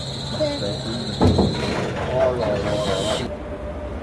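Standing DB Class 103 electric locomotive humming at rest, with a steady high-pitched whine over a low hum, and a single low thump about one and a half seconds in. The whine and hum cut off suddenly near the end, leaving quieter background.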